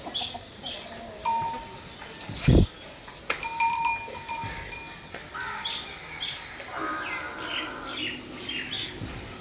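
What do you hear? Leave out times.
Farmyard ambience.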